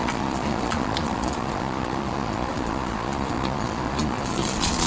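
Steady rumble of road traffic, with a few faint clicks and taps as crows and a magpie peck at bread on the paving.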